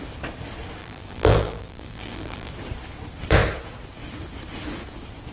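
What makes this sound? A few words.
dough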